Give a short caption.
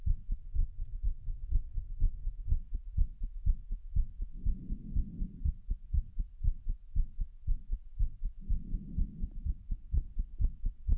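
Rapid, regular heartbeat thumps, racing after strenuous exercise.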